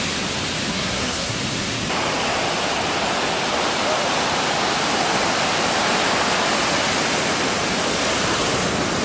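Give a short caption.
Steady rushing noise of ocean surf breaking and washing in.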